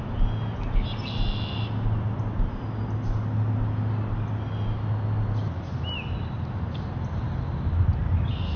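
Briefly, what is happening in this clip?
Black-capped chickadees calling: scattered high chirps and short buzzy notes that come and go throughout, over a steady low background rumble.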